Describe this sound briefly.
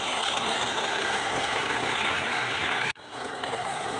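Small battery-powered DC motor of a homemade cardboard toy truck whirring steadily through its drive as the truck runs along concrete on bottle-cap wheels.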